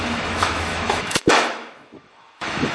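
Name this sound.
gunshot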